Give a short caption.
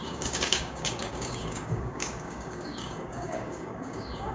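Close-up eating sounds: a crisp papad being bitten and chewed.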